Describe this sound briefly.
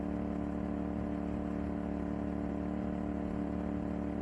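Prodigy GTRxd surface-drive mud motor running steadily at a constant high speed, pushing a duck boat, with a hiss of spray beneath the engine's drone.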